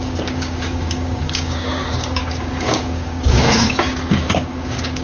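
Small clicks, clinks and taps of tools being handled on a workbench as a soldering iron and a spool of solder are picked up and moved about. A louder knock and rustle comes about three seconds in.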